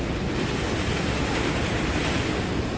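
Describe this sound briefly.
Steady loud rumble on a ferry's vehicle deck: the ship's engines running, heavy in the low end.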